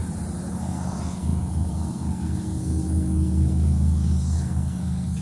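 Steady low hum of a distant engine, unchanging in pitch, with a couple of faint ticks near the end.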